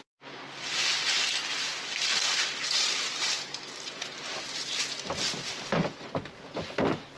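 Scuffing and rustling, then four sharp thumps about a second apart near the end: a person climbing up onto a pickup truck's bed.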